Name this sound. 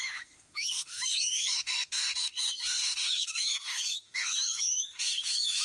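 lorikeet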